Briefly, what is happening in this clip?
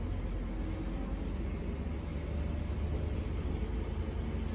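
Scania K230UB city bus heard from inside the cabin: its rear-mounted Scania DC9 five-cylinder diesel and ZF Ecomat automatic gearbox running under way, a steady low drone with a tonal hum on top.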